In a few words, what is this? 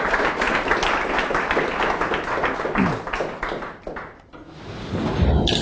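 applause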